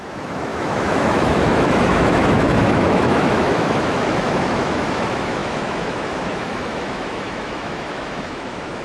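Rushing noise of sea surf, starting suddenly, swelling over about three seconds and then slowly fading.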